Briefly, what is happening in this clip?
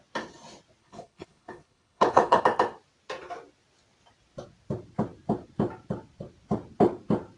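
Wooden pestle pounding garlic and Maggi stock cubes in a wooden mortar.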